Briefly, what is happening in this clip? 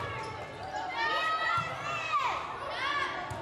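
Volleyball rally on a hardwood gym court: sneakers squeaking in short, high rising-and-falling chirps as players move, the ball being struck, and voices echoing in the hall.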